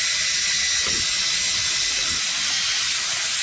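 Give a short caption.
Cordless drill with a twist bit boring a hole through a PVC pipe.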